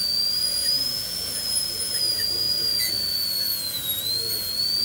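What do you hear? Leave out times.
High-speed air-turbine dental handpiece with a diamond bur whining at a high, steady pitch as it cuts an acrylic typodont tooth.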